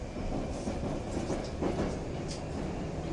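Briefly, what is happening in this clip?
A Moskva-2020 metro train pulling away from a station and running through the tunnel, heard inside the car: a steady rumble of wheels and running gear with scattered clicks over the rail joints.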